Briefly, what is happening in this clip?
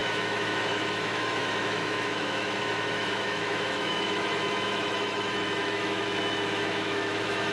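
IH 3788 2+2 tractor's six-cylinder diesel engine running steadily under load, heard from inside the cab.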